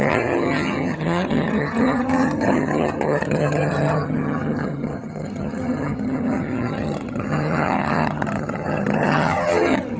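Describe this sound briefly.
Radio-controlled aerobatic model airplane flying overhead, its engine and propeller drone sweeping up and down in pitch with each pass and throttle change.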